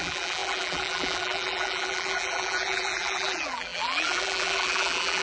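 Workfix cordless angle grinder running free in the hand with a steady high motor whine. About three and a half seconds in it slows down and then spins straight back up to speed.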